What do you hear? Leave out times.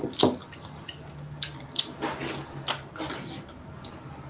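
Close-up wet eating sounds: irregular sharp lip smacks and squelchy chewing as soft dough and fish in sauce are eaten by hand.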